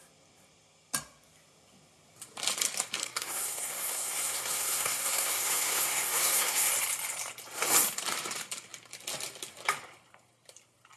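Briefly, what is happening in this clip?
Kitchen handling sounds: scattered knocks and clatters of a can, a grater and cookware.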